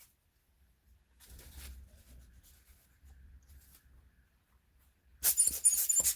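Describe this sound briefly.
Optical lens tissue rustling and crinkling as a telescope finder-scope tube is wiped by hand.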